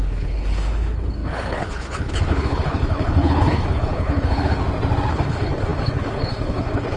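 Motorcycle engine running while riding, a low continuous rumble with the engine note rising and falling a little.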